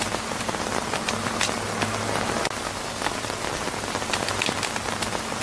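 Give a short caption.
Steady rain falling on a tent's fabric roof.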